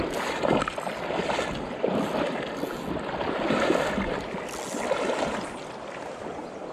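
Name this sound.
wading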